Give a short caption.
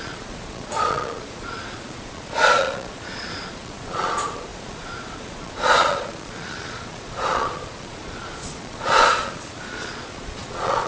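A woman's faint, rhythmic breathing from exertion during dumbbell single-leg deadlifts.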